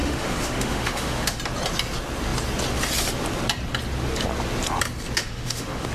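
Eating sounds: metal chopsticks clicking against a stainless steel rice bowl, with chewing, over a steady low mechanical hum.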